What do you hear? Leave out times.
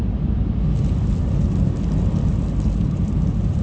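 Steady low road and engine rumble inside a car driving on a snowy, slushy road.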